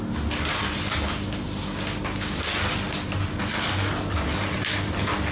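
Sheets of paper rustling and swishing several times as worksheets are handled and handed out, with a sharper click near the end and a few soft low thumps underneath.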